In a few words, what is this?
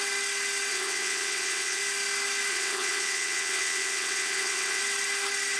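lathe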